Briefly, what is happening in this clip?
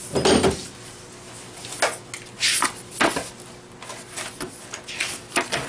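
Packaging being handled.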